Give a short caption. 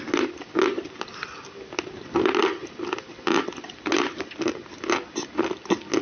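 Natural chalk crunched and chewed close to the mouth: sharp, irregular crunches as it is bitten and ground between the teeth, over a steadier chewing sound.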